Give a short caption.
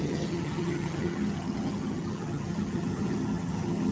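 Engines of several off-road jeeps running as they drive through a shallow rocky river, the engine note rising and falling.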